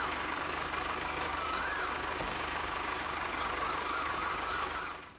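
Small motor of a mini tractor or thresher running steadily with a fast, even pulse, then shutting off near the end.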